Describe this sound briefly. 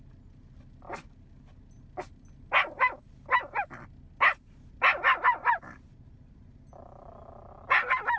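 Young Yorkshire terrier barking.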